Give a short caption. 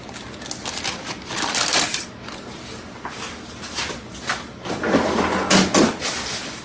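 Plastic tortilla bag crinkling softly as it is closed and handled.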